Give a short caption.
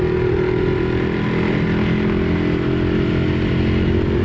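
Suzuki outboard motor driving a small dinghy.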